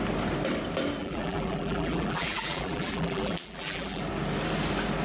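A few sharp knocks and a short scrape of hands working the gearbox loose from a BMW K1200S, over a steady hum. A brief muffled drop about two-thirds through as a hand passes right by the microphone.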